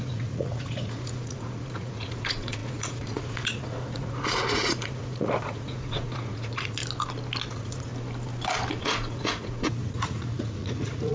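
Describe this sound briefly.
Close, quiet eating sounds: a person chewing mouthfuls of dumpling soup, with small scattered clicks and taps of a spoon and chopsticks against a ceramic bowl, over a low steady hum.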